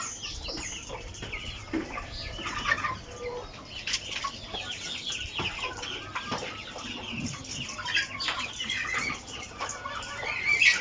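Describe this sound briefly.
A large flock of tiger chickens clucking and calling over one another.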